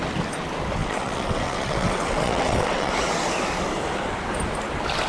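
Wind buffeting the microphone over the steady wash of small waves in shallow surf.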